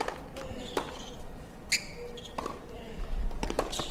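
A serve followed by a rally: tennis rackets striking the ball, heard as sharp pops about a second apart.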